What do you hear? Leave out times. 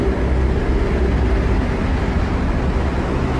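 Steady low engine rumble with a steady pitched hum.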